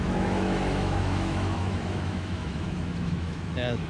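Road traffic: a motor vehicle's engine humming as it passes, strongest in the first two seconds and easing after.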